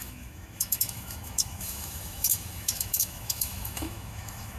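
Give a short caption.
Metal grilling tongs clicking against a steel grill grate and a metal pan while roasted tomatoes and garlic are lifted off: a scattered series of short sharp clicks over a low steady background rumble.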